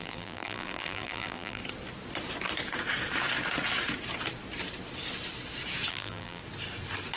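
Paper banknotes and the clear plastic pouches of a cash-envelope binder rustling as they are handled, with scattered soft clicks and one sharp click near the end.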